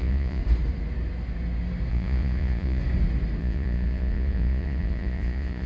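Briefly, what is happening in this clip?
Bus running on the road, heard from inside the passenger saloon: a steady low rumble with a faint whine that rises and falls in pitch several times as it speeds up and slows.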